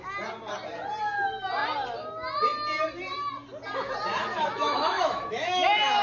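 Several people talking and calling out over one another, a child's voice among them: the steady chatter of a small party crowd.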